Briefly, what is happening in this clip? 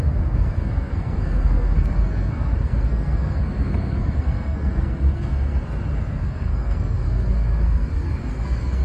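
Steady road-traffic noise with a continuous low rumble.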